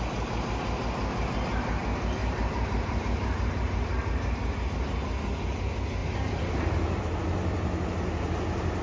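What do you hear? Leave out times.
Alsthom diesel-electric locomotive No. 4305 running with a low, rhythmic throb.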